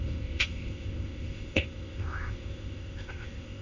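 A steel spoon clinks twice against a bowl or board, about a second apart, over a steady low hum.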